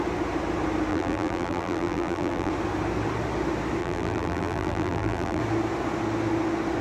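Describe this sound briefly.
Truck-mounted mobile crane's engine running steadily under load, powering the hydraulics as it hoists an overhead crane girder.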